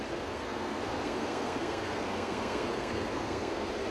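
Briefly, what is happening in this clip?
Floodwater discharging through the eight open spillway gates of Kaw Dam: a steady, loud rush of churning water.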